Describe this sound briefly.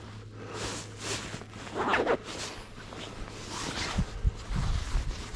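Footsteps in snow: a series of crunching swishes.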